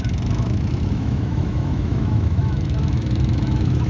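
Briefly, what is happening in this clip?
Several ATV engines running as four-wheelers drive through a mud pit: a steady low engine drone throughout.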